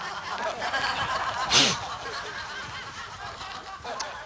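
Exaggerated comic sobbing and sniffling from one person, with one loud sob falling in pitch about two seconds in, then trailing off more quietly.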